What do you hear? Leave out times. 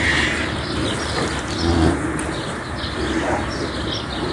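Holstein Friesian cow making soft, low calls to her newborn calf as she licks it.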